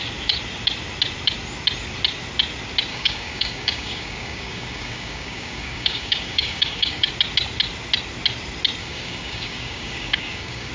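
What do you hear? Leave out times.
Wild animal calls.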